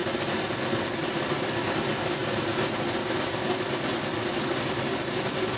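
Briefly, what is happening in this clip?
Colour sorting machine running steadily while gum arabic granules stream through it and pour from its chutes into trays. It makes a continuous dense hiss and rattle over a steady hum.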